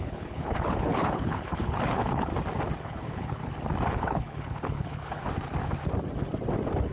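Wind buffeting the microphone of a moving motorbike in gusts, over the motorbike's engine running at a steady low drone.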